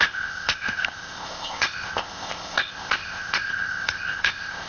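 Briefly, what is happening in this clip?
Steady high-pitched buzzing of insects, with sharp hammer-like taps on something hard that rings briefly after each blow.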